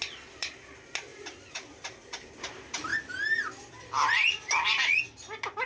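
Indian ringneck parakeets: a run of sharp clicks through the first few seconds, then rising-and-falling whistled calls and, in the second half, loud squawking chatter.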